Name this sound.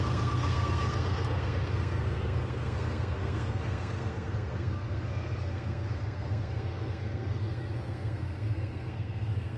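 freight train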